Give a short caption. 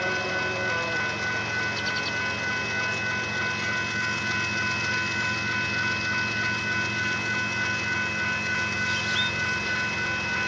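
Union Pacific diesel locomotives approaching with their engines running low.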